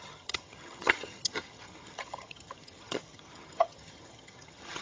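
Raw potato slices laid by hand into a cast-iron Dutch oven: a few sharp, separate clicks and taps as slices land on each other and knock the pot, one near the end with a short ring.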